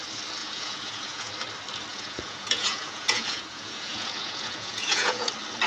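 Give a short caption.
Spinach, potato and eggplant curry with fried shrimp sizzling and simmering in a wok.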